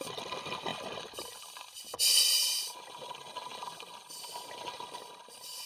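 Scuba breathing heard underwater: bursts of exhaled bubbles from a diver's regulator, one loud burst about one and a half seconds in and fainter ones near the end, over a faint steady tone.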